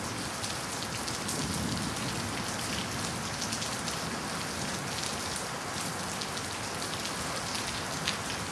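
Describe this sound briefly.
Heavy rain falling steadily, with a few sharp ticks of drops.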